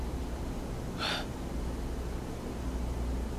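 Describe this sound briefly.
A man gasping.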